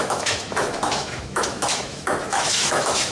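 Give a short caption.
Table tennis rally.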